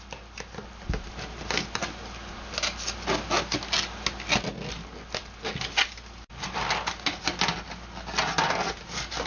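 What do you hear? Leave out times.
Aluminium foil crinkling and rustling as hands fold and unfold a foil cooking packet.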